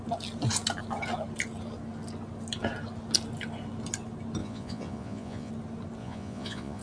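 Close-up mouth sounds of people eating pork sisig and rice by hand: chewing with scattered wet smacks and small clicks, over a faint steady hum.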